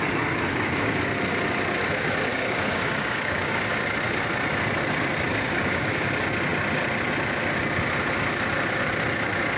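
Semi truck's diesel engine running steadily, heard from the truck.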